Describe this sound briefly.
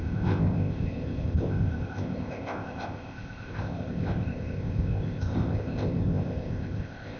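Freight train of hopper wagons rolling past, a steady rumble with irregular clacks and clunks of wheels over the rail joints.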